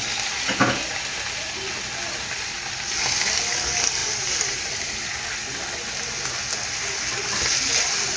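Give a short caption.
Raw chicken breasts sizzling as they fry in hot oil in a nonstick frying pan, with a few light knocks.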